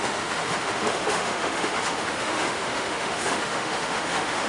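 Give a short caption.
Steady, even hiss of rain on a roof, with a few short, light clinks of tools on steel.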